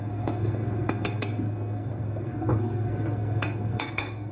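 Metal spoon scraping and tapping against a stainless steel bowl as flour is pushed out of it: a series of separate clinks and knocks.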